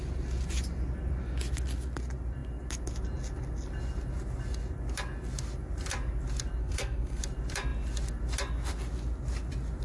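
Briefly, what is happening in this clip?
Truck diesel engine idling steadily as a low, even rumble heard from underneath the vehicle, with scattered sharp clicks and taps throughout.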